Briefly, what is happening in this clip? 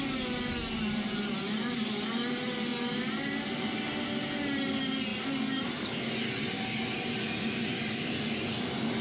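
Milwaukee 3-inch cut-off grinder running as its disc cuts through ceramic wall tile, a steady whir whose pitch wavers up and down as the load on the disc changes.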